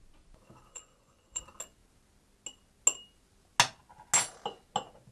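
A metal teaspoon clinking against china tea cups: about nine separate small ringing clinks, louder from about three seconds in.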